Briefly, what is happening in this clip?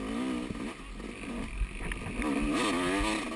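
Small-displacement Yamaha dirt bike engine revving up and down as it is ridden along a trail, with clattering knocks from the bike over bumps.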